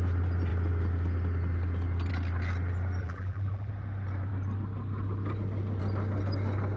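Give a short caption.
Heavy diesel engine of earthmoving machinery running under load, with a steady low drone and scattered clicks and rattles over it.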